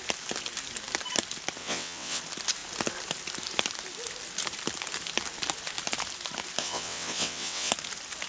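Steady rain: an even hiss with many irregular sharp ticks of drops landing close by.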